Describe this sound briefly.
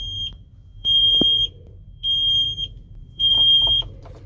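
Cold start of a 2005 Kenworth T800's diesel engine.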